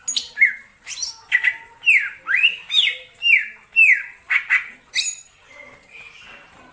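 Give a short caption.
Green leafbird (cucak ijo) singing.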